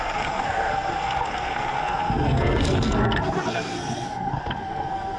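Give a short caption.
Scuba diver breathing through an Atomic regulator underwater.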